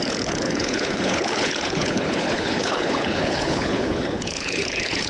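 Steady wash of lake water with wind noise on the microphone.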